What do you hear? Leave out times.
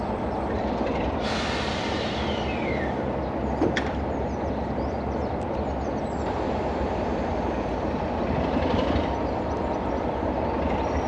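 Class 33 diesel locomotive's Sulzer eight-cylinder engine running steadily as it approaches slowly with a train of coaches.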